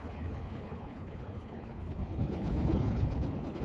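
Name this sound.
train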